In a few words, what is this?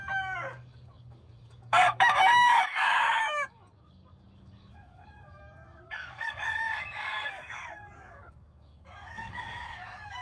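rooster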